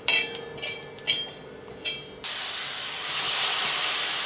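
A metal spatula scraping and clinking on an iron griddle as whole spices and garlic are dry-roasted, then from about two and a half seconds in a steady loud sizzle and hiss of masala frying in a hot pan, throwing off steam.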